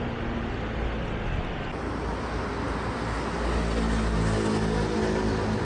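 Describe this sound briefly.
Street traffic noise.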